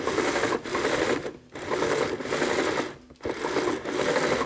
Sound effects > Objects / House appliances
250726 - Vacuum cleaner - Philips PowerPro 7000 series - Pulling power cable
7000, aspirateur, cleaner, FR-AV2, Hypercardioid, MKE-600, MKE600, Powerpro, Powerpro-7000-series, Sennheiser, Shotgun-mic, Shotgun-microphone, Single-mic-mono, Tascam, Vacum, vacuum, vacuum-cleaner